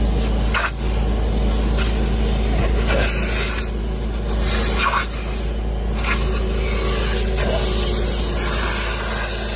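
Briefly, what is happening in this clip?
Carpet extractor running steadily as its clear upholstery hand tool sprays cleaning solution and sucks it back out of a cloth car seat. The tool's hiss and rasp are broken by repeated short strokes as it is dragged across the fabric.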